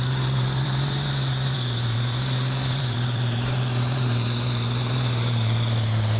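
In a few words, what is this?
tractor engine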